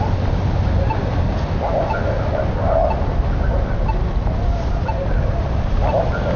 footsteps, traffic, traffic signals. recorded on H4N zoom recorder
23 January, 20:25